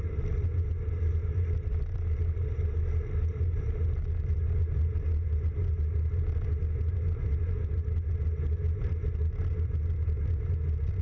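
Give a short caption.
Steady low rumble of wind and road vibration picked up by a camera mounted on a road bike's handlebars while riding along a paved path.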